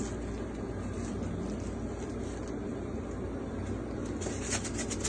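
Steady hum of kitchen machinery. Near the end comes a quick, rapid rattle of sesame seeds shaken from a shaker over sushi rice spread on nori.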